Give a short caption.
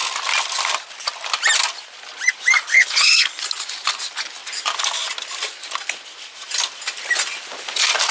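Galvanised steel cattle crush rattling and clanking in irregular bursts as weanling calves shift inside it while being held for dosing, with short high squeaks in between.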